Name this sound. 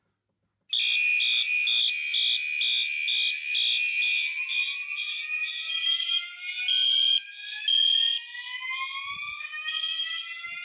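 fire alarm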